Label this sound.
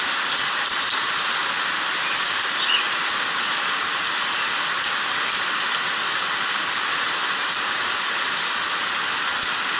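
aluminium foil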